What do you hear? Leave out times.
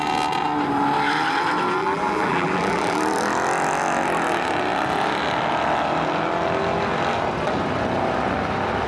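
Car engines idling and burbling at a drag strip, with two sharp knocks.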